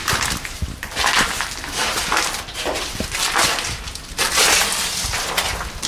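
Footsteps on a floor covered in loose broken tile and plaster debris, roughly one step a second.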